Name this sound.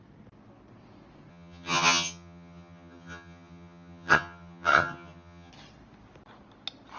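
hard wax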